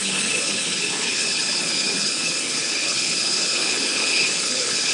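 Small radio-controlled toy helicopter hovering, its electric motor and rotors giving a steady high whine.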